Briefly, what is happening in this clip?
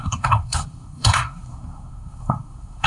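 Computer keyboard and mouse clicks.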